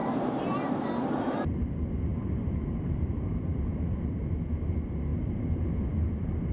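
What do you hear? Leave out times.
A steady, muffled low rumble that holds level throughout.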